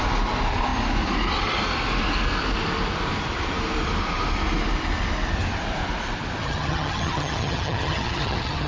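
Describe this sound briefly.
Road traffic moving through a city intersection: cars and a van driving past, their engine notes rising and falling as they cross and pull away, over a continuous low rumble of tyres and engines.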